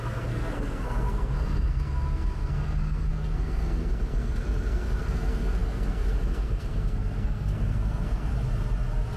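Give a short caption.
Dump truck's diesel engine running under load as the truck accelerates, heard from inside the cab, its pitch stepping up and down several times through the gears.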